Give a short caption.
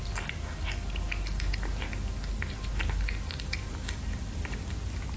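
A tabby cat chewing a piece of raw chicken.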